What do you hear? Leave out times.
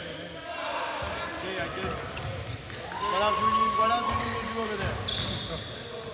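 Basketball bouncing on a gym floor during play, the thuds echoing through a large hall, with players calling out to each other.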